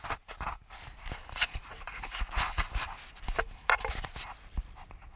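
Close rubbing and rustling right at the microphone of a body-worn action camera, with irregular knocks, as clothing and a hand-held phone brush against it.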